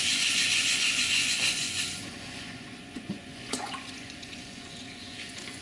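Wet hands rubbing and squelching on slip-covered clay spinning on a potter's wheel, a wet swishing that stops suddenly about two seconds in. After that there is a faint steady hum with a couple of light clicks.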